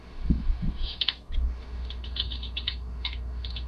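Computer keyboard being typed on: a quick, uneven run of key clicks as a username is entered, with two soft low thumps about half a second in.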